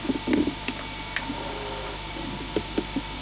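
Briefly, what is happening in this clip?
Steady hiss from a noisy VHS tape playback, with a faint steady tone.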